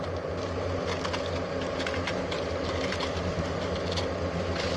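A swarm of hornets (vò vẽ) buzzing around their opened paper nest in a steady low drone, with light scattered crackles and ticks as the papery comb tiers are handled and twisted off.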